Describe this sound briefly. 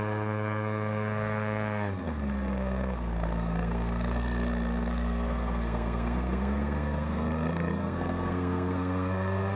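Radio-controlled model airplane's engine heard from a camera mounted on the plane, its speed rising and falling through aerobatics.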